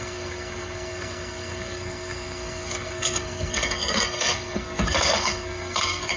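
A cluster of light clicks and knocks from handling a ceramic bowl and a lacquer brush against small dishes on a work tray, bunched in the second half, over a steady low hum.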